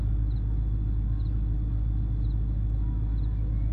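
Steady low rumble of wind buffeting a phone microphone outdoors, with faint high double chirps repeating about once a second.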